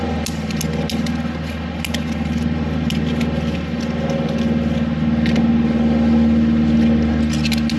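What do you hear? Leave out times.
Irregular sharp clicks and taps, about nine of them scattered through, over a steady low hum.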